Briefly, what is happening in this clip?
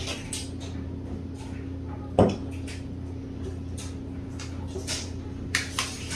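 Short scraping strokes of a hand tool cutting back the edge of a drywall ceiling hole, over a steady low hum.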